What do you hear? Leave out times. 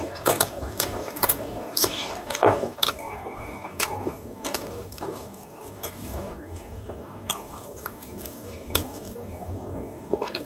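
Close-up eating sounds of a person chewing chicken and rice with an open mouth: wet smacks and sharp mouth clicks at an irregular pace.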